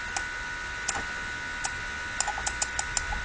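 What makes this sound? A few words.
computer mouse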